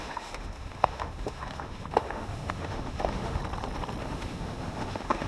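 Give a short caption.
Mountain bike descending a rocky dirt singletrack: a steady low rumble of tyres rolling over dirt and stones, with scattered sharp clicks and rattles from the bike as it hits rocks.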